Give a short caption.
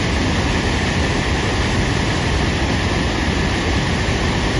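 Tahquamenon Falls' Upper Falls, a wide curtain of river water pouring over a ledge into the plunge pool: a steady, unbroken rush.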